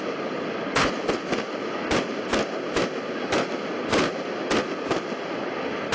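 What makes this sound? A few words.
fireworks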